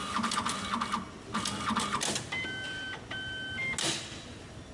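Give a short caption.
Hitachi automatic passbook printer drawing a bank passbook in and positioning it.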